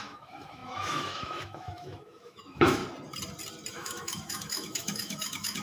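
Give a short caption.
Steel kitchen utensils clinking and scraping against a steel bowl.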